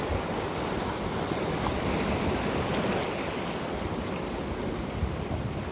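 Rough, choppy sea waves washing and breaking against a rocky shore, with wind buffeting the microphone as a low rumble.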